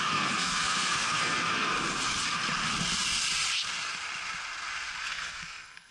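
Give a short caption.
Skis running and scraping over hard-packed snow at speed, mixed with wind rushing over the microphone as a loud, steady hiss.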